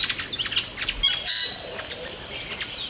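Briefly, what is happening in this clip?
Drongos calling.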